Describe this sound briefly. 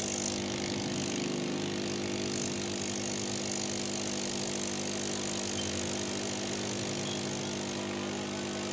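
Homemade hot-air rework station running, its blower giving a steady hum under an even hiss of air.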